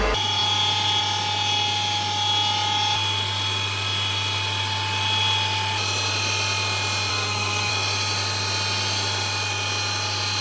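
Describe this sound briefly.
Restored three-phase lathe motor starting up.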